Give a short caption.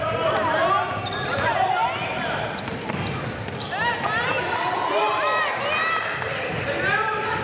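Basketball game on a hardwood gym floor: a ball dribbled and bouncing, and sneakers squeaking in many short, sharp chirps as players cut and stop.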